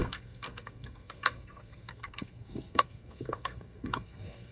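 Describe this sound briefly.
Irregular light clicks and taps of cloth being handled and pressed with a steam iron on an ironing board.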